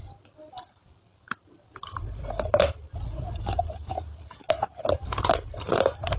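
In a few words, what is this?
clay chewing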